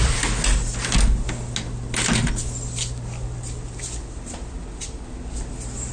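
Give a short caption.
A door's lever handle being worked.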